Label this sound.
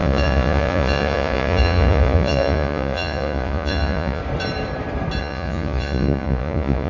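crossing bell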